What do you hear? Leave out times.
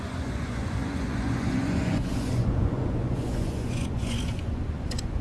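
A steady low hum.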